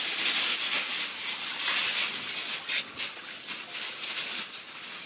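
Plastic bag rustling and crinkling as it is handled and carried, a dense run of small crackles that eases off toward the end.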